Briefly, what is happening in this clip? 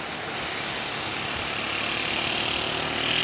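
Surf washing on the shore under wind noise.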